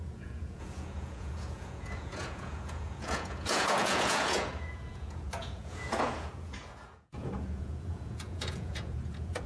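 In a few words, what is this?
copier paper tray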